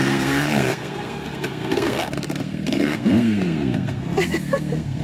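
Motocross dirt bike engines revving hard, the pitch climbing at the start; about three seconds in an engine's pitch dips and climbs again.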